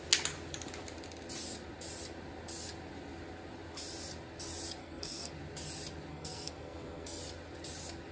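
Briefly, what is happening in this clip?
Aerosol spray can of VHT Flameproof very-high-temperature paint hissing in many short bursts as it is sprayed onto a cast-iron exhaust manifold.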